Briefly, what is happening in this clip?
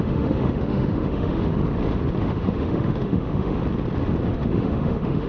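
Wind rushing over the microphone of a motorcycle under way at road speed, with the bike's engine running steadily underneath.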